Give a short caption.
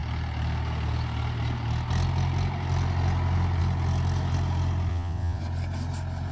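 Mahindra farm tractor's diesel engine running steadily as the tractor drives over dried plants to thresh them.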